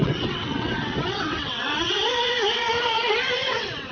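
Nitro RC buggy's small two-stroke glow engine revving up and down as the car drives, its high pitch held steadier for a second or so past the middle.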